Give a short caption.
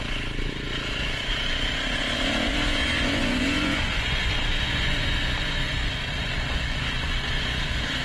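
Yamaha off-road motorcycle running along a dirt trail, its engine rising and falling with the throttle.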